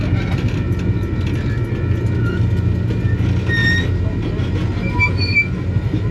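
Union Pacific passenger cars rolling steadily past on the track, a continuous low rumble of the wheels and trucks, with a few brief high squeaks between about four and a half and five and a half seconds in.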